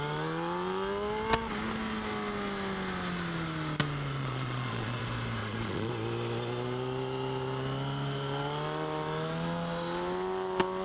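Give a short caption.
Yamaha YZF-R6S sport bike's inline-four engine running under way. Its speed drops and climbs in slow waves, several times.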